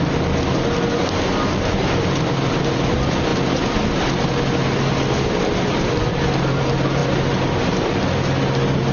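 Heavy rain falling steadily on a wet rooftop deck, with a steady low machine hum underneath.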